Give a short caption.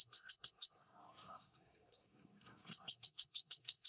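A male brown-throated sunbird singing.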